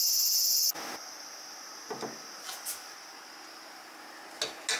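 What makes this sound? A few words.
insects, tableware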